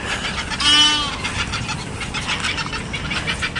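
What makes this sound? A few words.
bird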